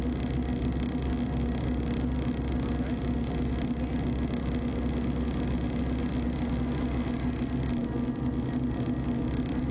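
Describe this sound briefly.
Schweizer 300 helicopter's piston engine and main rotor running steadily on the ground, a loud even drone with a strong constant hum, heard from inside the doorless cabin.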